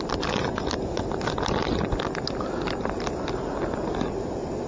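Clear plastic soft-bait bag crinkling as hands tear it open and handle it: irregular sharp crackles, thicker in the first half and sparser after.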